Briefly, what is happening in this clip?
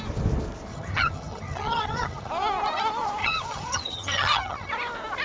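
A flock of herring gulls and lesser black-backed gulls calling.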